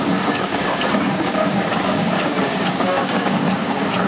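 Steam traction engine hissing steam over a steady mechanical background, with faint irregular ticks.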